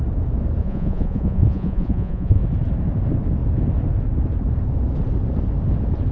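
Loud, steady wind buffeting on the microphone of a camera mounted outside a moving vehicle, mixed with the low rumble of the vehicle driving over a dirt gravel road.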